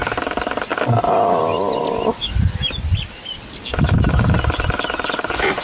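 Cape buffalo bellowing in distress while spotted hyenas attack it from behind: two long, moaning calls, each lasting about two seconds, with a pause between them.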